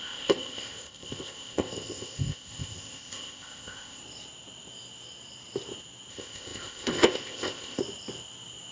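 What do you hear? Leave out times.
Scattered clicks, taps and knocks of small tools and parts being handled while a relay is fitted to a subwoofer amplifier board.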